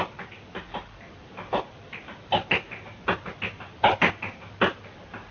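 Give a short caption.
Tap shoes' metal taps striking a tiled floor in hoofing footwork.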